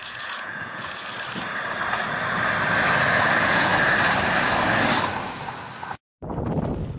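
A regional passenger multiple-unit train passing close by at speed, its rumble and rush swelling as it goes underneath and then easing away. There are two short high-pitched tones about a second apart near the start. The sound cuts off abruptly about six seconds in.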